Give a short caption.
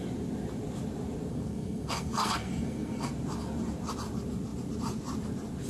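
Fountain pen nib scratching faintly across lined paper as someone writes cursive. There are a few louder scratchy strokes.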